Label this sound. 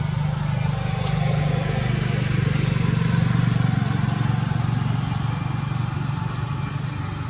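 vehicle engine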